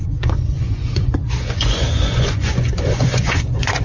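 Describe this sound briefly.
Hands working among coolant hoses and parts in a van's engine bay: scattered scrapes, clicks and knocks as a pipe is clamped off, over a steady low rumble.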